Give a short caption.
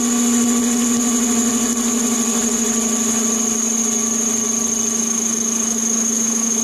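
Metal lathe running under power while a brazed carbide tool turns down the outer diameter of a scaled metal workpiece: a steady motor hum with a high whine.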